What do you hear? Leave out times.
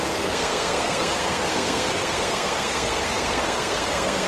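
Churning water rushing steadily, an even roar of turbulent flow with no breaks.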